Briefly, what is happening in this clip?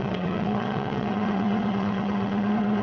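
Tractor engine running steadily, heard from the operator's seat.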